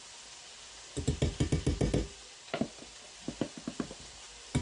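Metal measuring spoon tapping and clinking against a stainless steel mixing bowl and a plastic jar while scooping and shaking out cheese powder: a quick run of sharp taps about a second in, a few single clicks in the middle, and another quick run near the end.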